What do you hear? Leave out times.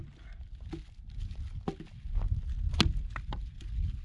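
Dry dead branches being snapped and handled: several sharp cracks and knocks of breaking wood.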